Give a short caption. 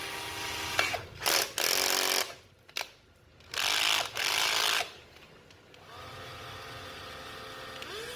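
National EZT160 7.2 V cordless drill-driver motor running in several short runs, its whine gliding up in pitch as the trigger is squeezed; the trigger has been rebuilt for variable speed.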